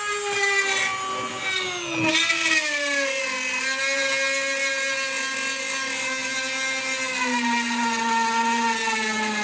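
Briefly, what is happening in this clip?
Dremel rotary tool running at high speed and cutting into a golf cart's plastic front body panel.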